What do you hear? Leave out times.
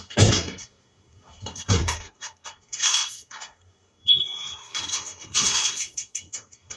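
Irregular clanks, knocks and rattles of a hand tool and hands working inside a sheet-metal fluorescent light fixture, with the metal housing rattling.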